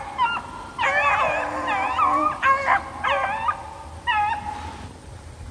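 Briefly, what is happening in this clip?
Animal calls: many short, wavering, pitched cries in irregular runs, some overlapping.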